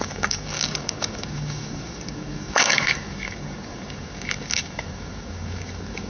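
Orange plastic surprise-egg toy capsule being twisted and popped open by hand: scattered light plastic clicks, with one sharp snap about two and a half seconds in as the halves come apart.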